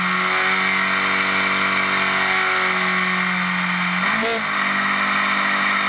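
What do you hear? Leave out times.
Single-seater race car's engine idling steadily on the starting grid.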